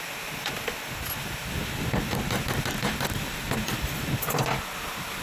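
Hammer striking a screwdriver held against the band clamp of a Toyota Yaris driveshaft boot, about ten quick metal taps in a burst, working the clamp off to remove the boot. A single click comes first.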